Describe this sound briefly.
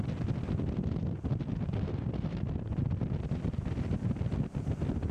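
Strong hurricane-driven wind buffeting the microphone in a loud, constant low buffeting, over the wash of heavy storm surf breaking on the beach.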